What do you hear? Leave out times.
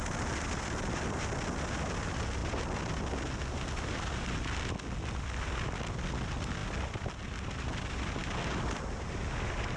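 Steady wind rush buffeting an action camera's microphone on a moving motorcycle, with engine and road rumble underneath.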